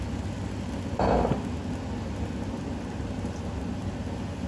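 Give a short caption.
Greens frying in a pan with a low, steady sizzle for a thoran.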